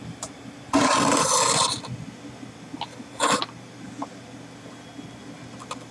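Handling noise on a desk: a click at the start, a rustling scrape lasting about a second, then a short knock near three and a half seconds in, with faint ticks afterwards.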